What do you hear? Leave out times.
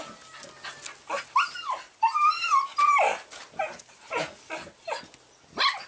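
A Laika puppy and wild boar piglets calling: many short, high squeals and yelps that rise and fall in pitch, coming in quick runs, with sharp clicks scattered between them.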